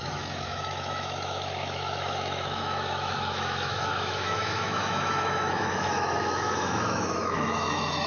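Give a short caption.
Tractor diesel engine running steadily while pulling a cultivator through orchard soil, growing louder as it comes close and passes.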